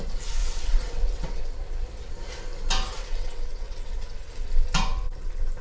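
A spatula stirring and scraping a blended pepper-and-onion mix frying in palm oil in a stainless steel pot, with two sharp scrapes against the pot, about three and five seconds in.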